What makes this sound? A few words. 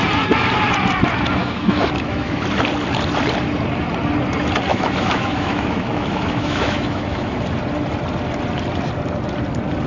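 electric motor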